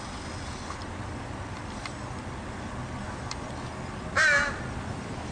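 A crow gives a single short caw about three-quarters of the way through, over faint steady background.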